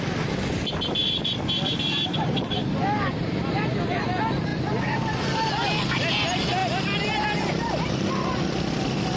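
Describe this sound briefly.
Motorcycle engines running steadily with wind buffeting the microphone, while riders and onlookers shout and whoop throughout.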